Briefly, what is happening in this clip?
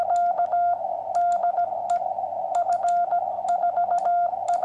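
QRP Labs QCX transceiver's Morse sidetone, a steady mid-pitched beep keyed by hand on a straight key, sending a CQ call with the callsign F4WBY over receiver hiss, with faint clicks at the keyings.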